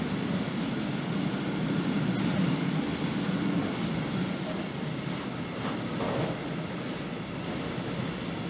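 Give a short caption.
Freight train of tank wagons rolling past at close range: a steady rumble of wheels on the rails that swells and eases, with occasional clicks and faint high-pitched ringing tones.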